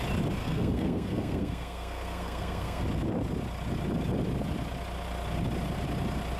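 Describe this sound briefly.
Diesel engine of a 2008 Caterpillar 972H wheel loader running at low, idle-like revs as the machine is manoeuvred slowly. A steady high whine sits over the deep engine rumble.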